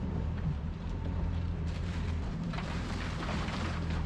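Boat's outboard engine running steadily underway. About two seconds in, a loud rushing noise sets in: ice being poured from a bag into the fish hold.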